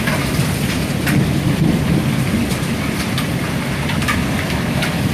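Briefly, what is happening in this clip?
Hail falling hard, a steady patter on the ground with many sharp clicks of single stones striking.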